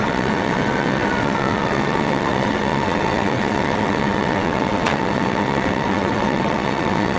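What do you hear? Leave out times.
Fire engine's engine and pump running steadily to supply a hose line: a loud, unbroken mechanical drone with constant whining tones.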